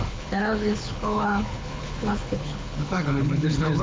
Nowe Warpno, Polska - talk about nothing
recorded Marcin Korneluk, talking about nothing at marina place
Nowe Warpno, Poland, 19 August 2015